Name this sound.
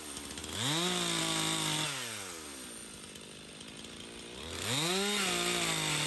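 chainsaw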